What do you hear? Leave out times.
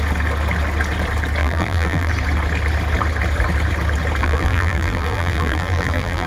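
Small garden-pond waterfall trickling steadily into the pond, with a steady low rumble underneath.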